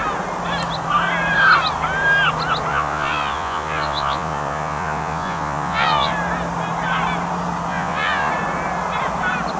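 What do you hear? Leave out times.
A flock of gulls calling, many short overlapping cries throughout, over the steady low drone of a tractor engine pulling a plough.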